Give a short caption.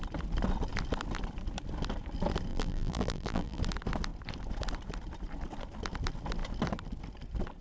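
Hardtail mountain bike clattering down a rocky trail, picked up through a camera taped to the handlebars: a dense, irregular run of knocks and rattles from the bike jolting over rocks, over a steady low rumble of wind and tyre noise.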